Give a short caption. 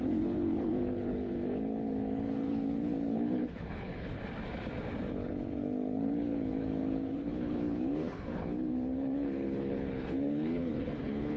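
Two-stroke 300 cc enduro motorcycle engine being ridden off-road, revving up and down with the throttle, its pitch rising and falling repeatedly.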